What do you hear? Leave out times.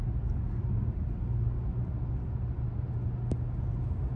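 Steady low rumble of a car's engine and tyres on the road, heard from inside the moving car's cabin.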